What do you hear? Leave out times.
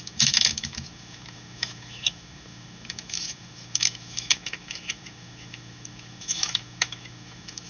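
Plastic and die-cast metal parts of a Gundam action figure clicking and snapping as they are moved and folded by hand during a transformation.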